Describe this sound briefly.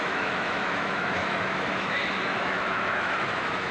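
Steady roar of outdoor street traffic, even in level throughout, with a faint low hum underneath.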